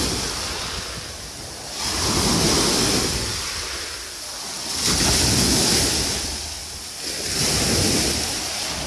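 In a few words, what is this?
sea waves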